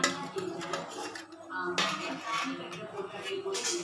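A steel spoon clinking and scraping against stainless-steel bowls while scooping soaked dried red chillies out of water, with a few sharp clinks, the loudest about two seconds in and near the end.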